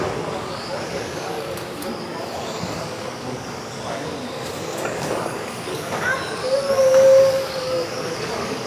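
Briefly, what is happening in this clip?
Electric 1:10 RC touring cars racing around an indoor track, their motors giving high whines that rise and fall over and over as the cars accelerate out of corners and brake into them, with several cars overlapping. Voices murmur underneath.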